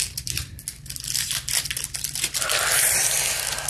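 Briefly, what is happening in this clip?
Foil Pokémon booster-pack wrapper crinkling in the hands, with many small sharp crackles.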